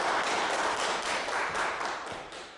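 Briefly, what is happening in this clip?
Audience applauding.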